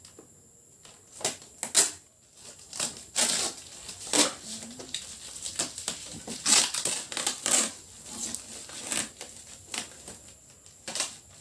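Packing tape being ripped and peeled off a cardboard shipping box by hand: a string of uneven rasping tears, some short, some longer and louder, starting about one and a half seconds in.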